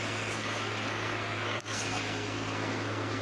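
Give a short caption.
Diesel engine of a Komatsu backhoe loader running at a steady speed, a loud, even hum.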